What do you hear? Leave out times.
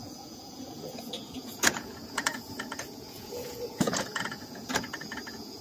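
Irregular light metallic clicks and clanks from a live-steam garden-railway locomotive moving slowly on the track, over a faint steady high hiss.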